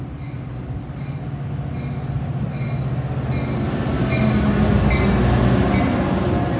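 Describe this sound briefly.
Metra diesel-hauled commuter train arriving at a station.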